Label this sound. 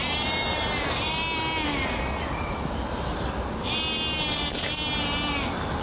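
animal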